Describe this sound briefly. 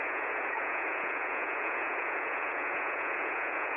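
Single-sideband shortwave receiver hiss on the 40-metre amateur band: a steady, even rush of static squeezed into the narrow voice passband, heard between transmissions while no station is keyed.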